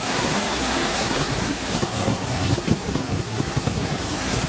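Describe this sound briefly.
Dassam Falls in rainy-season flood, its muddy water rushing steadily over the rock ledges in one continuous, unbroken rush, with wind buffeting the microphone.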